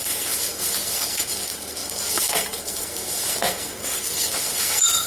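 Bubble wrap crinkling as it is cut and pulled off a bundle of steel bars, with two sharp clicks, then a short metallic ring near the end as the steel bars clink together.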